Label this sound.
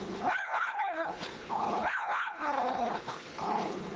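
dog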